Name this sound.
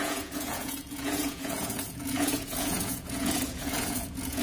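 butter churn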